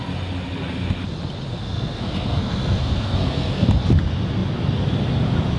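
Steady outdoor background noise: an even hiss with a low rumble, slowly growing louder, with a couple of faint knocks about three and a half seconds in.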